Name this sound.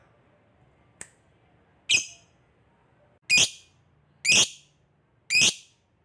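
lovebird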